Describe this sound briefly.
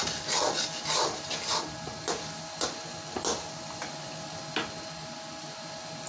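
A metal spoon stirring and scraping crumbly egg halwa around a steel pan in quick, irregular strokes, with the halwa sizzling as it fries. This is the final roasting stage, cooking the halwa until it turns granular.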